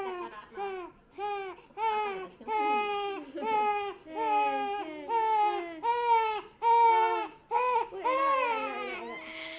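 A three-month-old baby crying hard in short, rhythmic wails from the pain of vaccine injections. The wails come about two a second at first and grow longer in the middle, then trail off into a breathy sound near the end.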